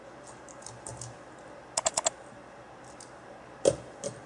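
Computer keyboard keystrokes clicking: a quick run of four clicks about two seconds in, then two single clicks near the end.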